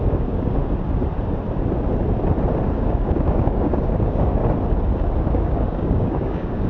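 Steady wind rumble buffeting the microphone, mixed with the wash of surf breaking on the beach.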